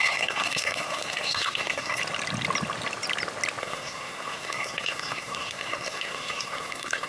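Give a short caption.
Tamarind water pouring and trickling into a clay pot of fish curry, with scattered small splashes and clicks.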